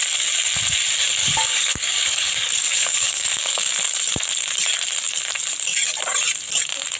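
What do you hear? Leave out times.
Chopped neem leaves sizzling in hot mustard oil in a steel karai. The sizzle starts as the leaves go in, with a metal spatula scraping and clicking against the pan as they are stirred.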